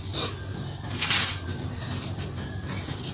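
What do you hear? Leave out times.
Dry cement-sand powder crumbled and sifted through bare fingers: gritty crackling as clumps break, and soft hissing as the powder streams back onto the pile. A faint steady low hum runs underneath.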